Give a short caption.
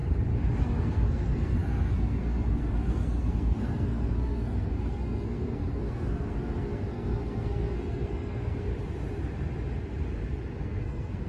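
Double-stack intermodal freight cars rolling past.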